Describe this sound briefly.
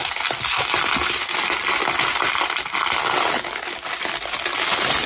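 Clear plastic packaging, a strip of sealed bags of diamond painting drills, crinkling and crackling as it is handled in the hands.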